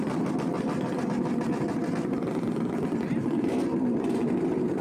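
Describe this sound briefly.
Many motorcycle engines running and being revved together in a slow-moving column, loud and continuous.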